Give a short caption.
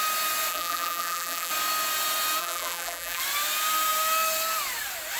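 Makita 40V cordless electric chainsaw running at full throttle.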